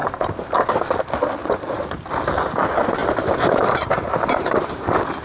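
Soft, irregular clicks and clinks of a steel coyote trap's chain and stakes being handled, with a few light knocks bunched near the middle.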